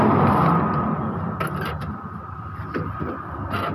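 A few short clicks from the plastic body of an Epson L3110 printer being handled, over a steady low background rumble.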